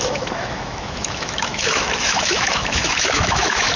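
Hooked carp splashing and thrashing at the water's surface close in, the splashes coming thick and irregular in the second half.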